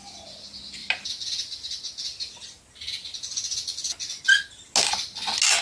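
Light clicks and rustles of small parts being handled on a wooden board, then two sharp cracks a little under a second apart near the end as a utility knife chops through a small plastic tube.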